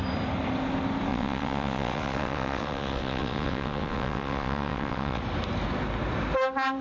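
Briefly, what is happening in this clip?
Lorries running with a steady rumble of engines and traffic.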